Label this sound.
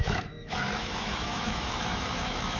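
machinery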